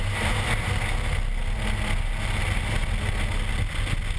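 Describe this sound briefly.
Turbocharged Toyota 3S-GTE four-cylinder in a RAV4 running hard at speed, its pitch rising and falling with the throttle. Heavy wind buffeting on the outside-mounted camera and the hiss of tyres through water and slush run underneath.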